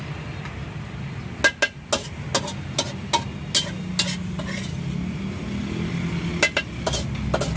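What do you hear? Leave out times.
Metal spatula scraping and clinking against a steel wok as stir-fried noodles are tossed and scooped out, with frying sizzle over a steady low rumble.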